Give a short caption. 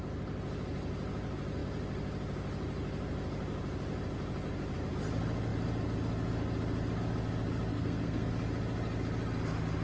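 John Deere 1010 crawler's diesel engine idling steadily while it warms up after starting.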